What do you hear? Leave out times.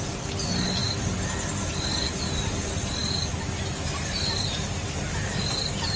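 Outdoor wildlife ambience.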